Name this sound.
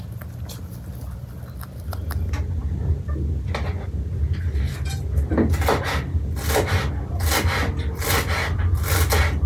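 scraping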